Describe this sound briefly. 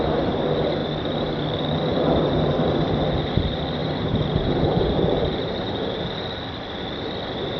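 A chorus of pond frogs calling together, a dense high-pitched sound that runs on without a break, over a low rumble.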